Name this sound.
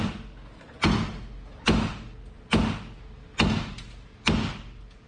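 hammer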